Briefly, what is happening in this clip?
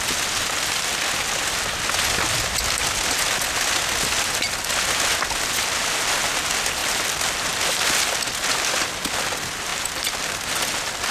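Steady rain, with occasional light clicks of a small screwdriver and metal parts as the jets are unscrewed from a bank of motorcycle carburettors.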